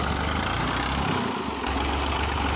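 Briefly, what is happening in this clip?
Fiat 480 tractor's three-cylinder diesel engine idling steadily.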